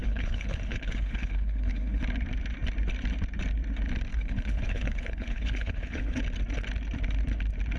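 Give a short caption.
Wind buffeting an action camera's microphone during a fast downhill mountain bike descent, as a steady low rumble, with constant rattling and knocking from the bike and camera jolting over a rough dirt trail.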